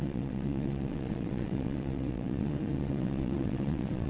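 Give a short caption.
Car driving on the road, heard from inside the cabin.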